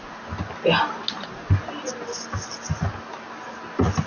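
Soft, scattered keystrokes on a computer keyboard as a few letters are typed, with a brief faint voice about a second in.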